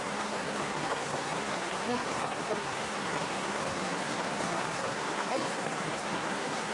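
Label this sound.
rain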